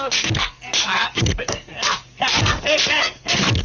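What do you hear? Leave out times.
Kung fu fight soundtrack.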